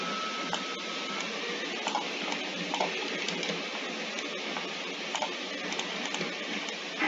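Sparse, sharp computer mouse clicks, a second or so apart, over a steady background hiss, with a louder brief noise near the end.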